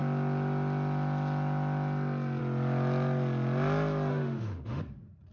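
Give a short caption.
Pickup truck engine held at high, steady revs in a burnout, the rear tyre spinning in smoke with a rushing hiss.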